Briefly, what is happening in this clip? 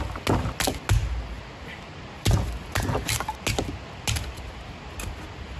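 Axe chopping and splitting a round of blown-down pine into firewood.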